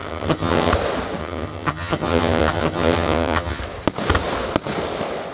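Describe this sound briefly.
A 144-shot, 25 mm-calibre compound firework cake firing. It begins with a sudden first shot.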